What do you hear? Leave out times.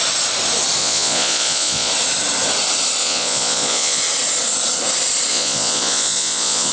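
Miniature steam locomotive with its cylinder drain cocks open, blowing off a loud, steady hiss of steam as it starts to move away.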